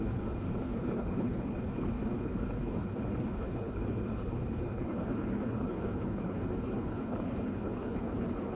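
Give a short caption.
Steady rumble of highway traffic and road noise.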